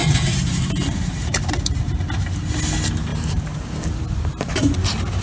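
Rustling, scraping and scattered light clicks of electrical wires and crimp connectors being handled and fed against sheet metal, over a low steady hum.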